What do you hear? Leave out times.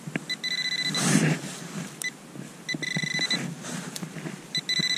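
Handheld metal-detecting pinpointer beeping as its tip is pushed through loose soil.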